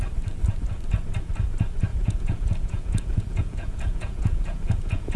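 Spinning reel being cranked steadily, its handle and gears making a quick, even ticking over a low rumble. It starts just after a moment of silence at the beginning.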